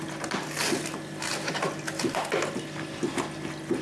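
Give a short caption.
Fingernails picking and peeling at the seal of a cardboard box, a string of irregular sharp scratches and clicks, over a steady low hum.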